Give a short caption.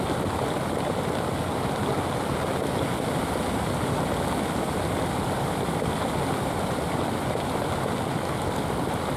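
Steady rushing water noise of rain falling on the sea, with surf washing at the shore.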